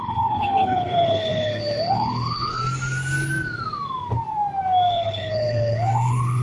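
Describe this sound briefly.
Fire engine siren wailing in a slow repeating cycle.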